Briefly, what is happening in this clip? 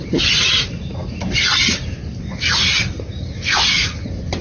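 Cow being milked by hand.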